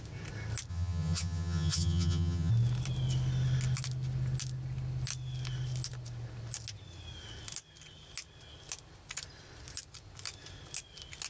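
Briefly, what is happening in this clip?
Pressure flaking a stone arrowhead.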